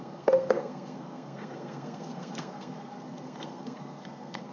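Two sharp knocks with a short metallic ring about half a second in, as a stainless steel cooking pot on the hob is handled, then a steady low background with faint scattered ticks as a spatula stirs the curry in the pot.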